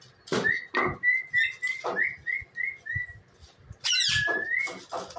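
Green ringneck parrot whistling a quick run of short high notes, then giving a shrill squawk followed by a rising whistle about three and a half seconds in. Light clinks of metal lock parts being handled come in between.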